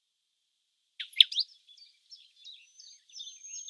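Silence for about a second, then a songbird singing: a few loud, sharp high notes, followed by quieter rapid chirps and short whistles.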